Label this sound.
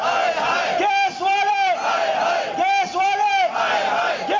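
crowd chanting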